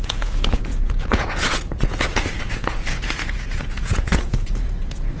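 Clear plastic binder zip envelope and paper banknotes crinkling and rustling as they are handled, with scattered small clicks and taps.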